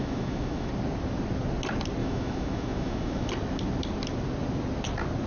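A computer mouse being clicked: about nine short, sharp clicks in irregular groups from about one and a half seconds in, over faint room tone.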